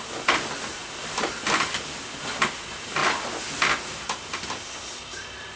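Duvet and bedsheets rustling in a string of soft swishes as someone climbs into bed and pulls the covers over, dying away about five seconds in.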